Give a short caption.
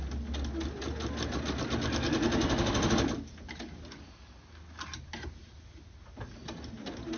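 Electric domestic sewing machine stitching a curved quilt seam in stop-and-go runs.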